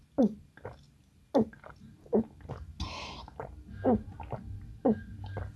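A person gulping a drink, about seven separate swallows roughly a second apart, each a short gulp that slides down in pitch.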